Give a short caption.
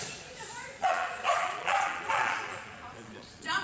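Excited dogs barking and yipping.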